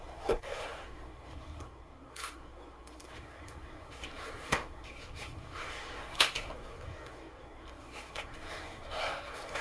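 Hands rubbing and tapping a braided cable and its cardboard box while reusable hook-and-loop cable ties are peeled open, with short rasping rips and a few sharp clicks; the longest rasp comes near the end.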